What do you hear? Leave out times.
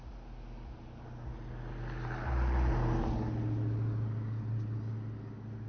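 A car passing by on a snowy road.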